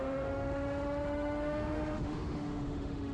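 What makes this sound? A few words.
motorcycle engine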